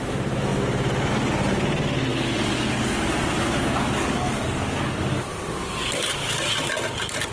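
A motor vehicle engine running close by on the street, a steady low hum that is loudest in the first half. From about five and a half seconds in comes a quick run of sharp metal clinks.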